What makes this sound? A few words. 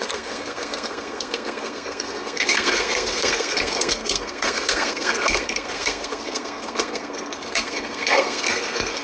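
stirring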